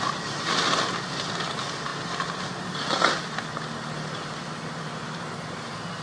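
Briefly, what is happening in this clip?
Steady low hum of a distant engine under outdoor ambient hiss.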